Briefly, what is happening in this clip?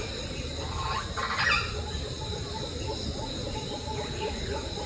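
Tropical outdoor ambience: birds chirping in short, scattered phrases over a steady high-pitched insect drone.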